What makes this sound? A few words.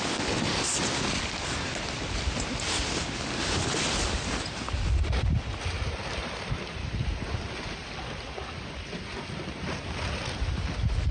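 rucksack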